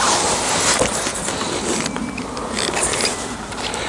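Fishing tackle being handled: rustling and scraping of a landing net and pole, with one sharp knock about a second in.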